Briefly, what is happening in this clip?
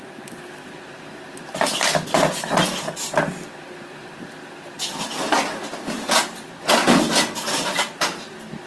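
Handling noise from a metal alternator rotor being gripped, turned and set down on a wooden workbench: irregular knocks, clatters and scrapes in three bunches.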